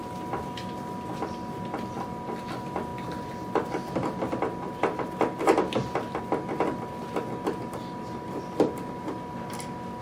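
Screwdriver working a small screw loose from a plastic pump housing: a run of small irregular clicks and scrapes, busiest around the middle, over a faint steady tone.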